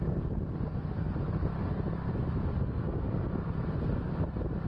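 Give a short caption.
Can-Am Maverick Sport XRC's Rotax V-twin engine running steadily as the side-by-side drives along a dirt trail, with wind buffeting a microphone mounted on the outside of the machine.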